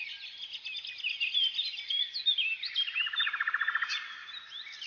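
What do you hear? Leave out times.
A dense chorus of small birds chirping and twittering.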